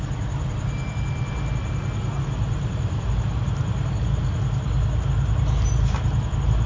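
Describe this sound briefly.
Outdoor evening ambience.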